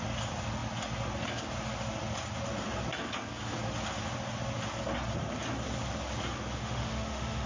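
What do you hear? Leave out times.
Hitachi crawler excavator's diesel engine running steadily as the machine pushes its arm against an oil palm trunk.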